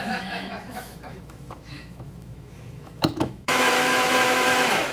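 High-powered countertop blender switched on after a couple of clicks, running loud and steady with a whine for about a second and a half, then stopping. It is grinding frozen bananas, pineapple and kale with almond milk into a green smoothie.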